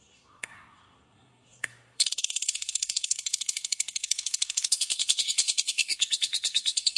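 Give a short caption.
Fischer's lovebird giving its long 'ngekek' chatter, a very fast, high rattling trill.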